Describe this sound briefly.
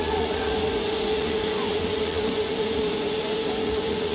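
Steady mechanical hum with one constant mid-pitched tone and a low throb underneath, as from a small fan or blower motor running continuously.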